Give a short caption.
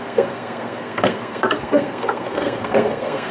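Irregular plastic clicks, knocks and short scrapes from hands and a flathead screwdriver working on a microwave oven door, prying its plastic inner cover off its clips.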